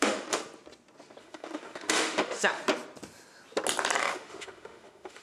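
Hard plastic toy being handled on a tile floor: a few sharp clicks and knocks of plastic pieces, with two longer rattling scrapes, one about two seconds in and one about three and a half seconds in.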